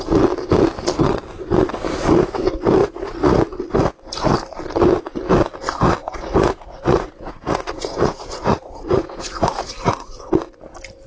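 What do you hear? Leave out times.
Close-miked crunching as pieces of sweet ice are bitten and chewed: a rapid run of sharp cracks.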